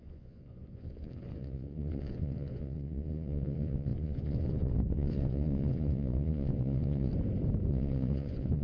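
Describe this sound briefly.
Wind rumbling over the camera's microphone, mixed with tyre and trail noise from a Specialized Stumpjumper FSR mountain bike rolling fast down a dry dirt trail.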